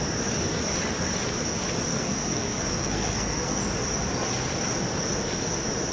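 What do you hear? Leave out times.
Insect chorus: a steady, unbroken high-pitched trilling tone, over a faint low background rumble.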